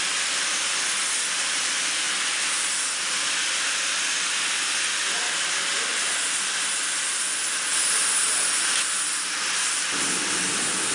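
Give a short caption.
A blacksmith's forge running with a loud, steady hiss.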